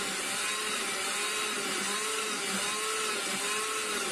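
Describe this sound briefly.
Countertop blender running, mixing a thick batter of Coca-Cola, sugar and butter.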